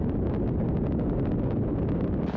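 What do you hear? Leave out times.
Attack helicopters' rotors and turbine engines running across several shots, opening with a quick series of unguided rockets fired from a Ka-52's wing rocket pod. The later shots carry a steady high turbine whine over the rotor noise.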